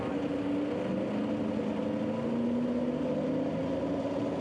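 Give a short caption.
Ford pickup pulling truck at full throttle, dragging a weight-transfer sled.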